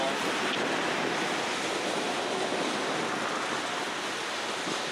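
Boxcars of a Norfolk Southern manifest freight train rolling past, a steady rushing noise of wheels on rail, with one sharp click about half a second in.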